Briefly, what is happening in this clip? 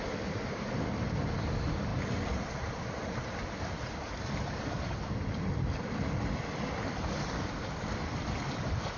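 Ocean surf washing onto the beach, with wind buffeting the microphone.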